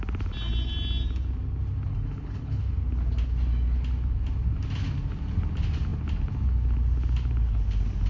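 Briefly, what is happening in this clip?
A moving city bus heard from inside: a steady low engine drone with frequent rattles and clicks from the body and fittings.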